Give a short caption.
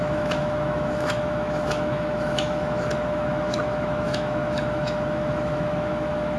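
Whittling knife slicing shavings off a wooden carving blank.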